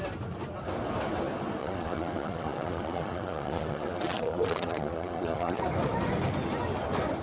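Double-decker bus in motion heard from the upper deck: steady engine and road noise with interior rattles, and a couple of sharp clicks about four to four and a half seconds in.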